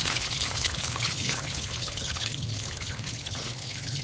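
Chicken drumsticks deep-frying in hot oil in a karahi: a steady, dense crackling sizzle that eases slightly near the end.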